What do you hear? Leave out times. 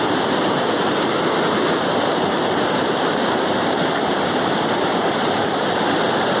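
Steady rush of fast water pouring over a rocky waterfall, an even noise without breaks.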